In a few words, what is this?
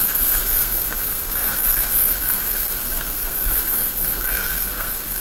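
kayak paddle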